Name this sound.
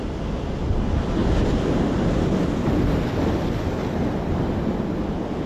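ocean waves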